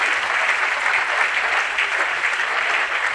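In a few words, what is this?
applause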